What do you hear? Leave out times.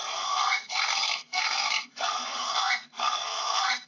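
A boar grunting over and over.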